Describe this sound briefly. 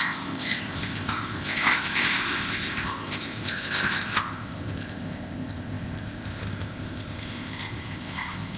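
Kubota compact track loader's diesel engine running at high throttle as its forestry mulcher head grinds through brush, the shredding noise rising and falling.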